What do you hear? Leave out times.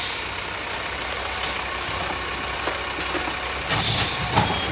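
Diesel garbage truck running.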